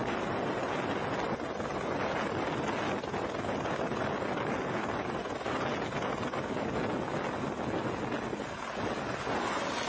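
Light helicopter hovering and settling onto a helipad close to the microphone, its rotor downwash buffeting the microphone as a steady rush of wind noise.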